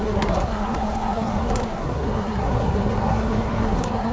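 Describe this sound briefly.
Inside the cab of a DAF XF articulated truck cruising at about 80 km/h: steady engine drone and road rumble.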